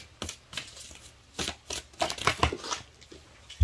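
A deck of oracle cards being shuffled by hand: soft, irregular flicks and rustles of card stock, with a dull thump near the end.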